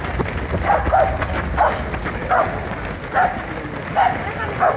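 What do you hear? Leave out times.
A dog barking repeatedly.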